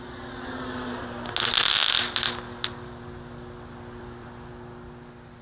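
A faint steady hum, then a short burst of rattling clatter about one and a half seconds in, followed by a few single clicks.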